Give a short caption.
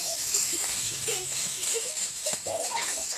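Young children's voices at play in the snow: short calls, shouts and squeals, scattered through the whole stretch.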